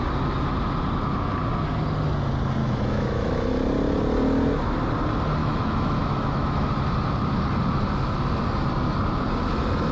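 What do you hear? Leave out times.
Motorcycle engine running on the move, its pitch rising and falling several times with the throttle, over steady wind noise on the microphone.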